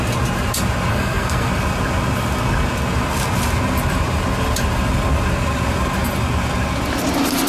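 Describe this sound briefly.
Low, steady rumble of a bus engine heard from inside the cabin as the bus moves slowly toward its bay, with a few faint clicks.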